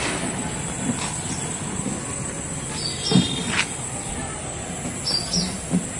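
Birds chirping briefly a few times over a steady high-pitched insect drone, with a few soft low knocks.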